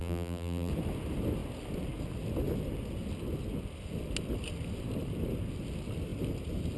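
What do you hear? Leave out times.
Wind buffeting the microphone of a camera on a moving bicycle: a steady low rumble that keeps swelling and easing.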